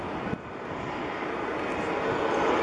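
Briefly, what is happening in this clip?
Bombardier Q400's twin turboprop engines and six-bladed propellers droning on final approach, growing louder as the aircraft nears, with a few abrupt drops in level.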